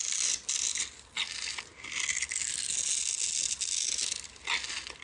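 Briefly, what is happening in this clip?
A knife slicing pre-scored cubes off a bar of dry soap held in the hand: crisp, crackly crunching as the little cubes break free.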